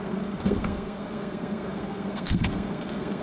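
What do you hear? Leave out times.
Giant honey bees buzzing as a steady low hum.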